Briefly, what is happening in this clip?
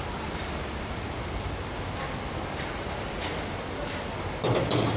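Steady rush of a gas wok burner while oil drains from one carbon-steel wok into another.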